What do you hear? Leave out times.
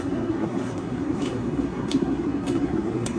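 Close-up eating sounds.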